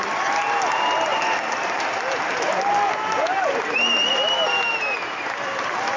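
Large concert audience applauding and cheering, with scattered voices calling out and a high whistle-like tone about three and a half seconds in.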